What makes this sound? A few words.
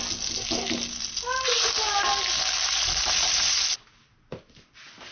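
frying pan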